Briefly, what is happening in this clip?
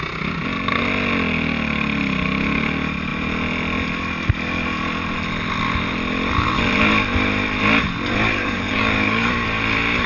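Dirt bike engine running close to the microphone while riding a rocky trail, its pitch rising and falling with the throttle. Sharp knocks and rattles sound here and there as the bike goes over stones.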